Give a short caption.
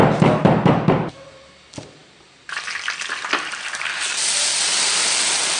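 A few sharp snaps and clicks.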